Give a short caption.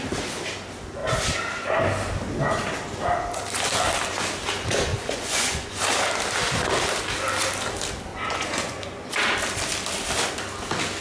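Plastic packaging being handled and unwrapped: an inflatable air-column bag, a plastic bag and bubble wrap rustling and crinkling in irregular bursts.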